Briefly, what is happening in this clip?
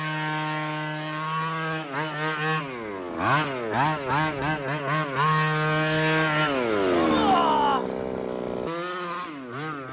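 Small 25cc two-stroke petrol engine of a large-scale RC car, a buzzing, chainsaw-like sound, revving up and down as the throttle is worked.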